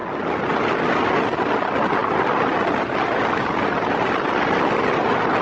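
Steady rush of wind and road noise from a moving car driving along a highway, heard from inside the car.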